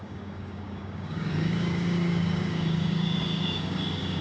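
A motor vehicle's engine running close by. It grows louder about a second in and then holds a steady low tone.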